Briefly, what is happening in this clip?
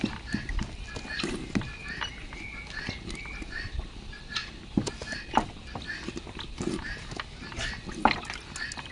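A calf sucking and slurping milk from a plastic bucket while sucking on a person's fingers, making many small wet sucking clicks and knocks: a calf being taught to drink from a bucket instead of a bottle teat. Chickens can be heard faintly in the background.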